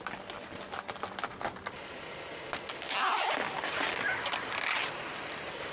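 Car tyre rolling onto a whole watermelon: light crackling under the tyre, then a sharp crack about two and a half seconds in as the rind splits, followed by a loud crunching of the rind and flesh for under a second, with two smaller crunches about a second and two seconds later.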